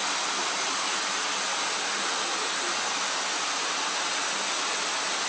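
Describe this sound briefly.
Vacuum cleaner running steadily, a loud even rush of air drawn in at the hose nozzle.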